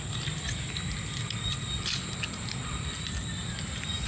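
Insects calling in two steady high-pitched tones over a low rumble, with scattered short clicks and cracks from grilled lobster being eaten by hand, the loudest click about two seconds in.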